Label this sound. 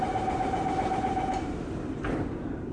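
train doors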